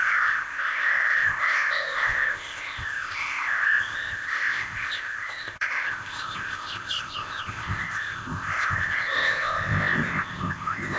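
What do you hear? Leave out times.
A dense chorus of many birds calling over one another without a break.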